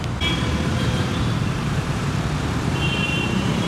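Busy city road traffic at a junction: a steady noise of cars, auto-rickshaws and scooters running and passing.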